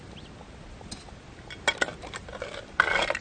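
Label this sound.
ladle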